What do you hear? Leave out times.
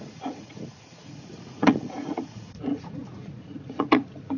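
Wooden marking gauge's steel pins scratching along wooden boards as lines are scribed, with sharp knocks now and then as boards and the gauge are set down on the workbench.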